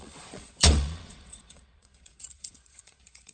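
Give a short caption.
Car keys jangling and clinking in the cabin.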